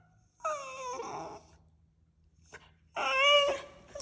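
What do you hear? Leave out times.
West Highland white terrier whining and whimpering in about five separate high-pitched cries, some sliding down in pitch: begging for a treat that is just out of reach.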